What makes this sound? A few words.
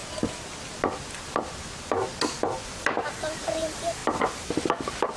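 knife chopping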